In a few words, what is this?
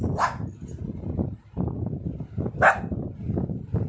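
dog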